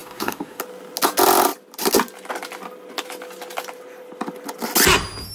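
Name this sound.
power drill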